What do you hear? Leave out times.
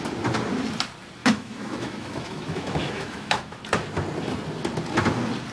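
Skateboard riding a mini ramp: the wheels' rolling rumble swells and fades as the board goes back and forth, broken by a dozen or more sharp clacks of the board striking the ramp and its coping.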